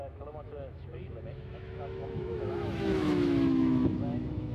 Silverstone Circuit, Towcester, United Kingdom - world endurance championship 2002 ... practice ...
fim world endurance championship 2002 ... practice ... one point stereo mic to minidisk ...
May 2002